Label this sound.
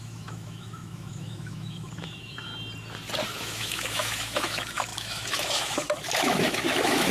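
water splashing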